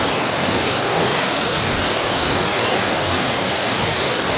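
Steady, even rushing hiss of running water.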